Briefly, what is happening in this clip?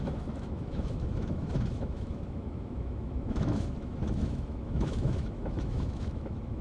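Vehicle driving on a sandy dirt track, heard from inside the cab: a steady low rumble of engine and tyres.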